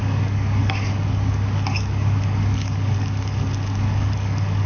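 Wooden spatula stirring and turning fried brown rice in a pan: soft scraping and shuffling of the rice with a faint sizzle, and a few light clicks of the spatula against the pan, roughly once a second, over a steady low hum.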